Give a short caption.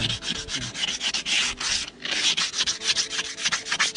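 Farrier's hoof rasp filing a horse's hoof wall in rapid back-and-forth strokes: a continuous harsh scraping.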